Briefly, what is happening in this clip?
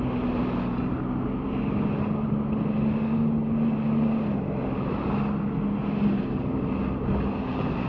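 Sea-Doo personal watercraft engine running steadily, its pitch shifting a little as the throttle changes, over a rush of water and wind.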